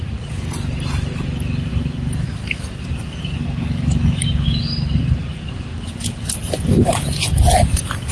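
Macaque eating a ripe papaya up close: soft chewing and smacking over a low rumble, then a run of sharp crackles and clicks near the end.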